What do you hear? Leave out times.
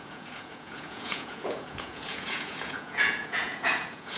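A sheet of white paper being handled, creased and torn by hand on a table.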